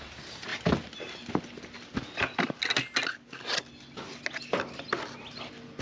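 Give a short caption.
Rubber boots walking over dry straw and dirt, with irregular knocks and rattles from a carried plastic feed bucket and its wire handle.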